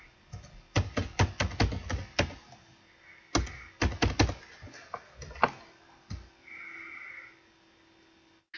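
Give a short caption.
Typing on a computer keyboard: bursts of quick keystrokes with short pauses between them.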